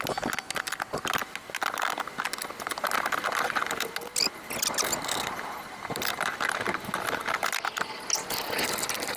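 Fast-forwarded assembly of a steel-and-plastic garden dump cart: a rapid, continuous clatter of clicks, knocks and scrapes from the frame, parts and hand tools, sped up so it comes quick and high-pitched.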